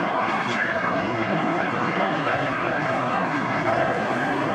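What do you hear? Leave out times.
Outboard engines of several SST 60 tunnel-hull racing boats running flat out, a steady high-pitched whine of several tones at once.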